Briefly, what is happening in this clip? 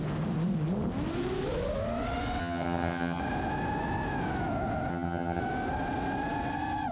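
GEPRC Mark 5 FPV quadcopter's motors whining with the throttle.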